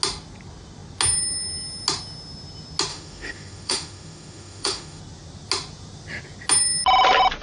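Mechanical metronome ticking steadily, about one sharp tick a second, eight ticks in all. Its bell rings with the tick about half a second in and again near the end.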